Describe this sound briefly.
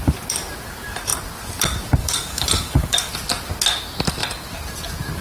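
Combination spanner clicking and clinking against the bolts of an SU carburettor's intake elbow as they are turned and tightened: a string of irregular, sharp metal ticks.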